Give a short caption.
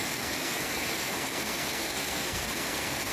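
Shallow stream running over rocks, a steady, unbroken rush of water splashing through a rocky riffle.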